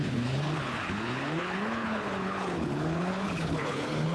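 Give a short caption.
Rally cars at full speed on special stages, one after another: engines revving hard and falling back through gear changes and lifts. Tyre and gravel noise rises in places, and the sound changes abruptly several times as one car gives way to the next.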